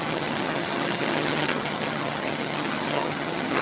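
Loud steady room noise, a dense hiss like a running fan or air handler, with indistinct voices in the background.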